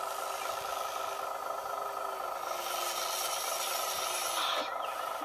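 Small electric motors and gearing of radio-controlled model construction vehicles whining steadily with a hiss, while a lower motor tone sags slightly as the RC dump truck's tipper bed lowers, ending with a short clack about four and a half seconds in.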